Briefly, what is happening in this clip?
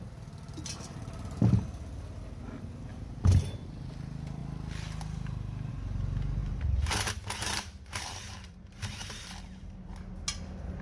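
Hand tools working on a metal water pump: sharp metal knocks and clatter at irregular intervals, with a few longer scraping bursts over a low steady hum.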